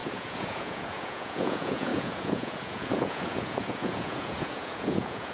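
Wind buffeting the microphone in irregular gusts, over a steady wash of sea surf.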